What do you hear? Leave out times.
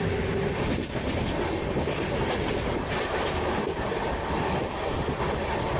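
Passenger train coach running at speed, its wheels rumbling on the rails with a clickety-clack, heard loud at the open coach door.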